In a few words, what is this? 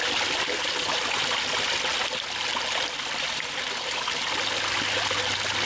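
stream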